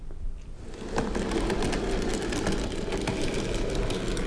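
N gauge model J39 steam locomotive hauling goods wagons along the track, a steady fine rattling of many small clicks from the running train that starts about half a second in.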